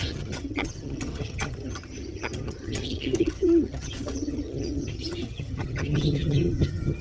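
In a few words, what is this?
pigeon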